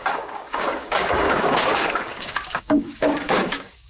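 Rummaging noises: about a second and a half of rustling and clattering, then a few separate knocks and thuds, as things in a bedroom are pulled about and searched through.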